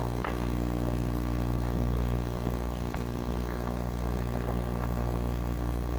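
Two sharp smacks of a baseball landing in a leather glove during a game of catch, about six seconds apart, over a steady low hum from the camcorder recording.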